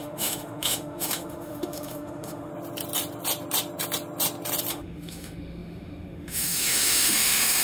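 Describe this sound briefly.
A hand pepper mill grinding in a run of short crackling strokes.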